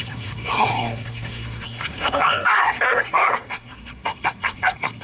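Dog whining and yelping, excited by the chicks it wants to get at: sliding cries about a second in, a louder cluster of cries around the middle, then a quick run of short rising yips, about four or five a second, near the end.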